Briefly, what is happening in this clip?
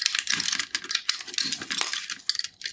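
Flathead screwdriver prying trim pieces out of a plastic headlight housing: a steady run of quick, light clicks and scrapes of the blade against the trim.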